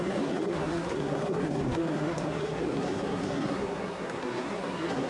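Jeep Wrangler TJ's engine running steadily at low revs while crawling over rock, heard from inside the vehicle, with a louder low rumble about two seconds in.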